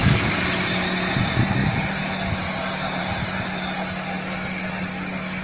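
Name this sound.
car engine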